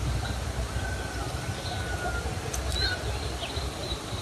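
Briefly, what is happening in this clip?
Near-quiet outdoor ambience: a steady faint low rumble, with a few faint, short chirps of small birds and a thin drawn-out whistle.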